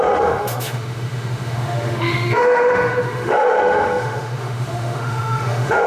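Dog barking about four times, each bark ringing on and dying away in the echoing kennel, over a steady low hum.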